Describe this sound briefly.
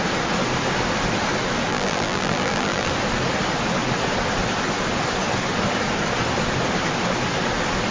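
Small waterfall pouring down a rock face and splashing into a shallow pool, heard close up: a steady, unbroken hiss of falling water, weighted to the high end.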